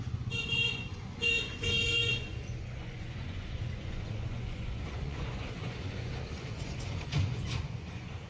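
A vehicle horn honking three short times about a second apart, the last blast the longest, over a steady low rumble of road traffic.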